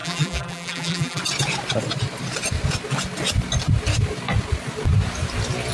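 Wire whisk scraping and clicking against a nonstick frying pan as sugar is beaten into egg yolks, in quick irregular strokes. Several dull knocks come in the middle as the whisk hits the pan.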